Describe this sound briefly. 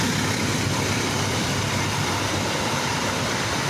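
Argo Bromo Anggrek long-distance express approaching and passing at speed. The diesel locomotive's engine drone grows.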